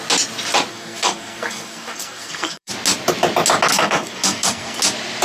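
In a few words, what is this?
hammer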